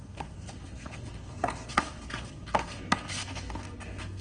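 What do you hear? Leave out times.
Rubber handball being struck in a rally: sharp smacks of the ball off players' hands.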